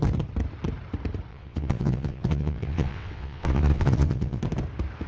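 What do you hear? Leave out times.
Fireworks display: rapid, overlapping bangs of aerial shells bursting, with deep booms underneath.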